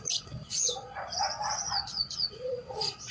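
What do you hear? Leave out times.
Small wild songbirds (jongkangan) chirping and calling repeatedly around a caged bird.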